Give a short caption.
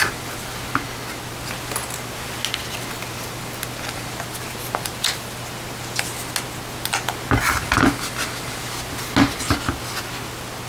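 Irregular handling noise from a rubber Speck ToughSkin iPhone case: soft clicks, rubs and scrapes as the case is flexed and gripped and the phone is slid out of it. A faint steady low hum lies underneath.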